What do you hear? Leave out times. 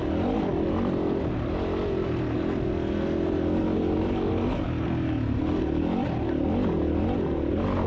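2019 Yamaha XT250's air-cooled single-cylinder four-stroke engine running as the bike is ridden along a dirt trail, its revs rising and falling with the throttle.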